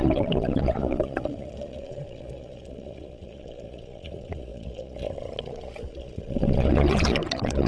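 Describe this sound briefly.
Scuba diver breathing through a regulator underwater, heard from the camera.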